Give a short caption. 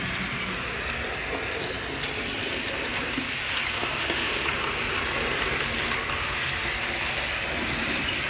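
A Hornby Terrier OO gauge model tank locomotive running at a steady speed with two coaches, its motor and wheels on the track giving a steady noise, against rain falling outside.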